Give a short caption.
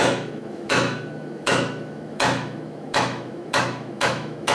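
Hand hammer knocking the steel wedge key out of the bottom die seat of a Say-Mak power hammer, steel striking steel.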